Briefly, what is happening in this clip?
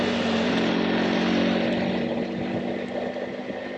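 Motorcycle engine running at a steady cruise under loud wind and tyre noise from the wet road, heard from a helmet camera.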